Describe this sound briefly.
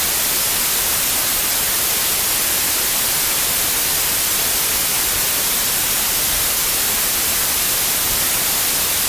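Steady hiss, the unchanging noise floor of the recording's microphone, with no other sound.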